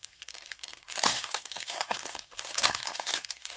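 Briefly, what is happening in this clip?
Clear plastic packaging crinkling as the strip bags of diamond painting drills and the canvas's plastic cover are handled. It comes and goes unevenly.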